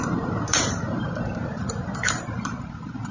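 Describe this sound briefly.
Light plastic clicks and taps, about ten at irregular intervals, as a toy garbage cart is handled and set against the rear cart tipper of a die-cast toy rear-loader garbage truck.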